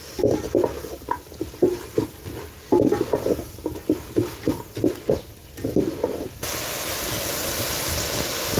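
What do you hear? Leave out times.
Shredded cabbage sizzling in a metal pot.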